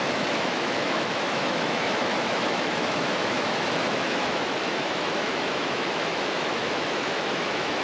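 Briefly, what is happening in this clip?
Shallow rocky river rushing over boulders and small rapids: a steady, loud rush of water.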